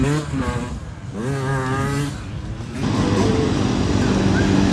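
Two-stroke dirt bike engine revved in two short rising blips. From about three seconds in, several dirt bike engines run together, steadier and growing louder.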